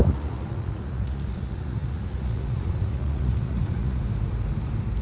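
Steady low rumble of a Porsche 964 Carrera 4 Targa's air-cooled flat-six and its tyres at low speed, heard from inside the cabin; a rush of wind noise dies away in the first moment.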